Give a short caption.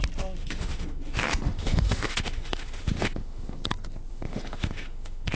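Clicks, scrapes and crackles of a newly plugged-in microphone being handled and fitted, over a steady low rumble.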